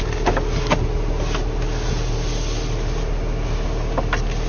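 Steady low hum of the car's cabin with the car switched on, with a few faint taps and rubs as a hand moves over the leather dashboard and wood trim.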